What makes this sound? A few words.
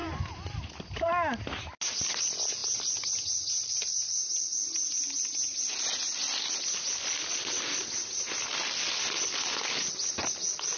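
insect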